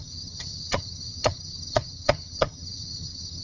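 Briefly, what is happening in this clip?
Machete blade chopping into a thin wooden stick on a wooden block.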